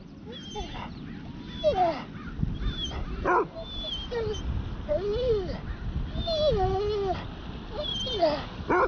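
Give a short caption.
A dog whining and yipping: a string of short cries that bend up and down in pitch, broken by about five sharper, louder yips.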